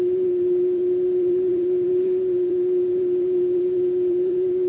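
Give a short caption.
A steady hum at a single pitch that never wavers, with a few faint ticks here and there.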